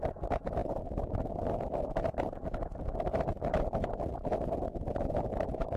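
Boat motor running steadily, with wind and choppy water noise over it.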